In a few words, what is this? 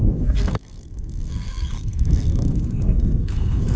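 wind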